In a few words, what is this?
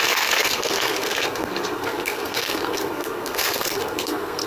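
plastic packaging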